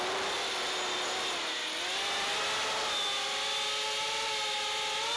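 FPV quadcopter's brushless motors and propellers whining loudly, recorded by the camera on the quad itself. The pitch drops and rises with the throttle, then holds steadier and a little higher from about three seconds in.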